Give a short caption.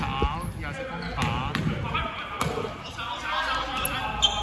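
Basketball bouncing on a hardwood court during play, short sharp thuds scattered through, with people's voices calling out at intervals, echoing in a large sports hall.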